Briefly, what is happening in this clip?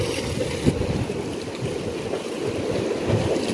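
Steady wind noise on the microphone over the wash of sea waves against the rocky shore.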